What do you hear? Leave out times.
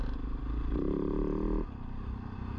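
Dirt bike engine under way on rough ground, its revs repeatedly rising and falling as the throttle is worked, over a steady low rumble.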